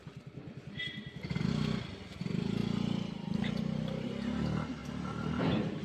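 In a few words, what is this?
motorcycle engine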